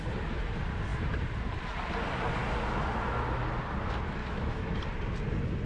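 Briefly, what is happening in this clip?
Steady wind rumble and road noise picked up by a camera on a moving bicycle, with small rattles and clicks throughout.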